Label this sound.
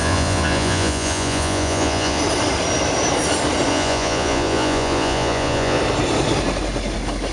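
train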